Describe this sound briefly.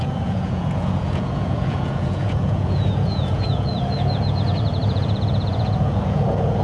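A steady low hum of a running engine.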